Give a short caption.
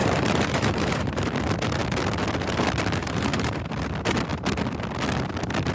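Freight train passing close by: the steady rumble and rattle of loaded flatcars' wheels on the rails.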